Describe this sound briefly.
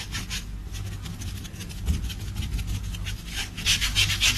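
A kitchen sponge dabbing and rubbing acrylic paint onto paper in quick repeated strokes. There are two spells.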